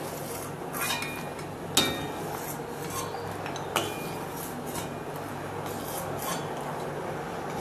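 Perforated steel ladle clinking against a stainless steel kadai and bowl a few times, about one, two and four seconds in, as cooked rice dumplings are scooped out of boiling water. A steady low hum runs underneath.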